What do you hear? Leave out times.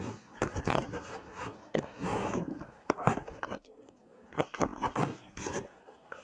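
Handling noise: clothing rubbing and bumping against the phone and its microphone, a run of irregular rustles, scrapes and sharp clicks.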